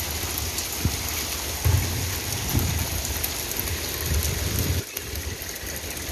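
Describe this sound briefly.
Hail mixed with rain falling steadily on grass, paving and parked cars.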